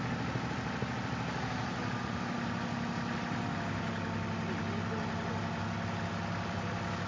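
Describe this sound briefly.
Backhoe's diesel engine running steadily.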